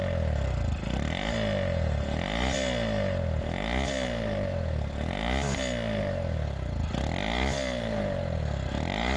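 Honda Monkey 125's air-cooled single-cylinder 125 cc four-stroke engine, stock exhaust, revved in a series of light throttle blips about every second and a half, each rising and falling back to idle.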